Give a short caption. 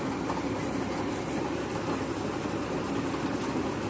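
Truck-mounted borewell drilling rig running, a steady mechanical noise with a faint steady hum in it.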